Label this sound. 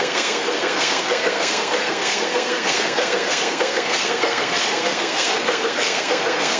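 engine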